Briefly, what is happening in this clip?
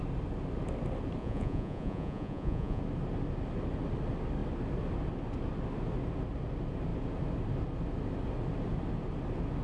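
Car heater blower fan running on max in the cabin, a steady rush of air over the idling engine; the heater is set to hot to draw heat off an overheating engine.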